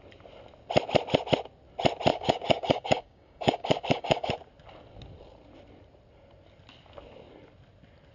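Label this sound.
airsoft gun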